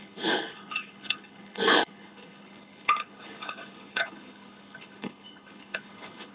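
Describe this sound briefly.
Small brass fittings and a wrench clinking and tapping against a metal supercharger housing: a scatter of sharp metallic clicks.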